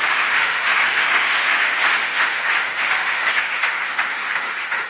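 Audience applauding: a dense patter of many people clapping, holding steady and then dying away over the last second or so.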